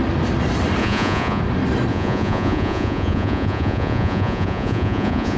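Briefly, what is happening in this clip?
A Canadian National train's cars rolling steadily past, a continuous rumble with the wheels clacking irregularly over the rail joints.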